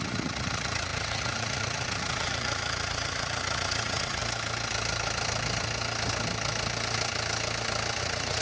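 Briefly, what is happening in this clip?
Vintage Fordson Major tractor's four-cylinder engine running steadily under load as it pulls a plough through stubble.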